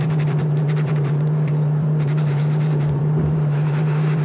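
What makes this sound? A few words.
paintbrush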